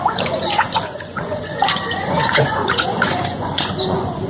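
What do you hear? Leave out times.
Irregular water drips and small splashes as a hand-held mesh fish net is dipped into and lifted out of a garden pond.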